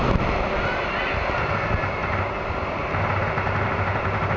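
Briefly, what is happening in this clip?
Subway train running, heard from inside the car: a steady, loud rumble and hiss of wheels on rail with a held whine.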